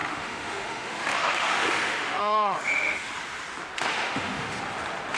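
Ice hockey play in a rink: skate blades scraping the ice under sharp clacks of sticks hitting the puck, loudest about half a second in and again about three and a half seconds in, with a short shout from a player in between.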